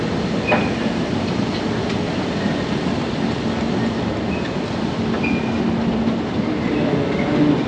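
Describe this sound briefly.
Airport terminal ambience.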